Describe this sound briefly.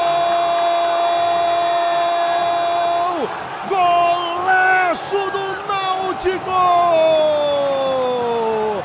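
Football commentator's drawn-out goal cry, 'Gooool!', over a cheering stadium crowd. A falling shout opens it.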